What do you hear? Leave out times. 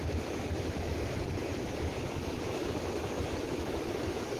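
Wind buffeting the phone's microphone in uneven low gusts over the steady wash of breaking surf.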